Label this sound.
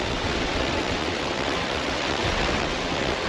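rushing water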